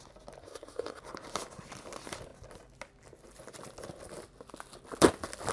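Clear plastic shrink-wrap crinkling and tearing as it is peeled off a Blu-ray steelbook case, a run of small crackles with a louder crackle about four and a half seconds in.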